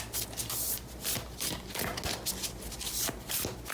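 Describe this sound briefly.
A deck of animal oracle cards being shuffled by hand.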